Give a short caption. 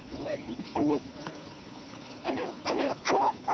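Arctic fox cubs whining and yelping as they scuffle.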